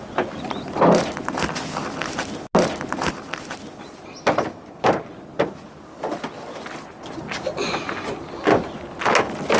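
An estate car's rear tailgate is opened with a thump about a second in, followed by scattered knocks and thuds as someone climbs into the cargo area and handles a cardboard box.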